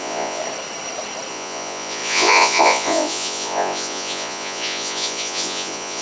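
Tap water running into a kitchen sink as dishes are washed, with light clinks of dishes. About two seconds in, a baby babbles briefly.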